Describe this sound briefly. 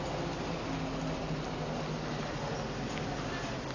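Motor-vehicle engines in street traffic.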